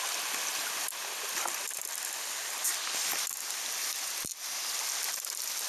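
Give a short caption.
Shallow stream flowing steadily over a riffle, a constant rush of water. Scattered sharp clicks and knocks sit on top.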